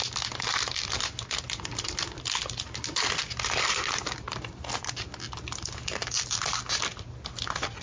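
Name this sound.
card pack wrapper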